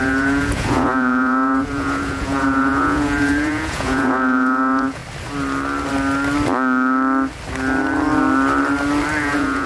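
A chorus of kintel frogs (Kaloula bullfrogs) giving deep, bassy calls, about a dozen in a row, each under a second long and overlapping one another. These are males calling after rain, each trying to be the loudest.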